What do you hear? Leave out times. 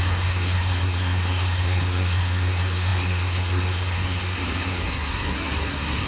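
GeForce GTX 1080 Ti Founders Edition blower cooler fan running at 80% speed, heard through the closed case door: a steady rush of air with a low hum underneath.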